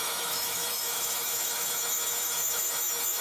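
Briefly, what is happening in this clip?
CNC router spindle running with a small cutter milling 6061 aluminium plate: a steady, loud high-pitched whine over the hiss of the cut.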